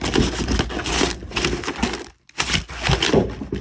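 Plastic bag and paper seed packets crinkling and rustling as hands rummage through a small basket, with a brief pause a little past the middle.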